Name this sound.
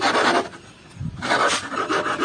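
pipe scraping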